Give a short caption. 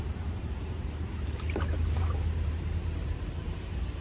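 Kayak being paddled on a river: small splashes and drips of water off the paddle over a steady low rumble.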